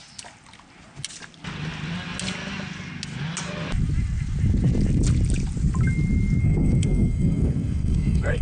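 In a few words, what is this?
wind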